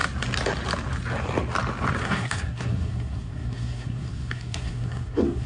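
Blue nitrile gloves being handled and pulled on: rubber rustling and stretching, with scattered small clicks and snaps, over a steady low hum.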